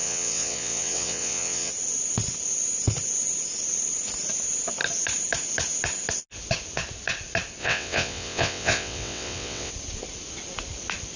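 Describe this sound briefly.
Wooden stake being hammered into the ground with a wooden stick.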